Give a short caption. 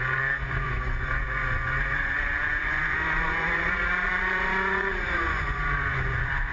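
Rotax Max 125 cc two-stroke kart engine heard close up from on board, its pitch climbing steadily as the kart accelerates and falling away several times as the driver lifts for corners.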